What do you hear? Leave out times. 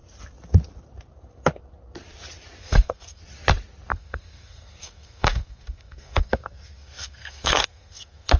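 Stones knocking and clacking against one another as they are picked up, set down and stacked: sharp, irregular knocks.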